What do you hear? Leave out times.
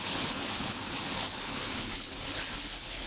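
Meat sizzling steadily on a saç, a round iron griddle.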